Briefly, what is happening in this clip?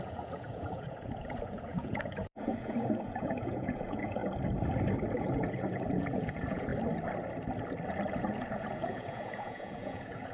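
Scuba divers' regulator breathing heard underwater.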